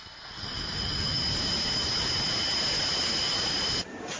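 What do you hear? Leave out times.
Loud, sustained crashing noise of tall stacks of crates collapsing.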